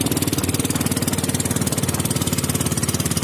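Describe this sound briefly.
Engine of a small motorised river boat running steadily at speed, with water rushing past the hull.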